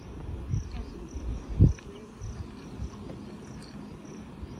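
Insects chirping in a steady string of short, high-pitched pulses, over a low wind rumble on the microphone. A brief low thump about two seconds in.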